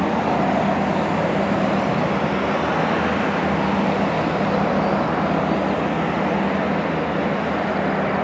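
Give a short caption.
Jet engines of an Airbus A330 airliner running through the flare, touchdown and rollout on landing. A steady noise that slowly fades as the plane moves away down the runway.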